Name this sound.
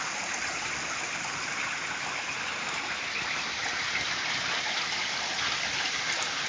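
rain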